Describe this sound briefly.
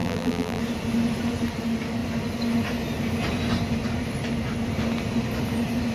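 Long freight train of open ore wagons rolling past on the rails: a steady rolling rumble with a constant drone and scattered wheel clicks.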